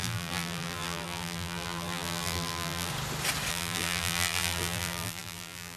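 A motor running steadily in the background, a low even hum under a hiss with scattered light clicks. The hum stops suddenly about five seconds in.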